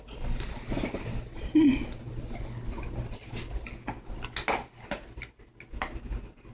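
Dogs at play: scattered light clicks and knocks, with one short squeak about one and a half seconds in.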